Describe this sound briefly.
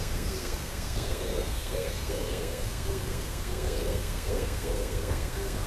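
Forest birds calling.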